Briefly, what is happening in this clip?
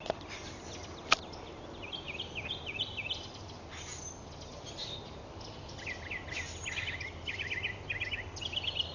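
A songbird singing two runs of quick repeated chirps.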